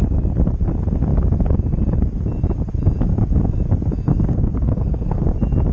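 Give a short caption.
Wind buffeting the camera microphone during a tandem paraglider flight, a steady low rush.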